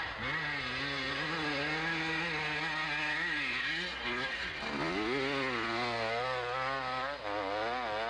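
Dirt bike's two-stroke engine at high revs climbing a steep dirt hill under full throttle. From about halfway through the revs swing rapidly up and down as the rear wheel spins and grabs on the slope.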